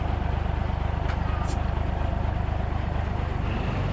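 Diesel truck engine idling steadily with an even low pulse, heard close to its vertical exhaust stack.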